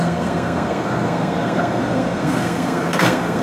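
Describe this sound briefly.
Nankai Rinkan limited express electric train standing at the platform, its equipment giving a steady hum.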